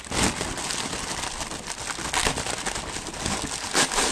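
Newspaper and brown wrapping paper crumpling and crinkling as hands unwrap a packed item, with louder swells of crackling every second or two, the loudest near the end.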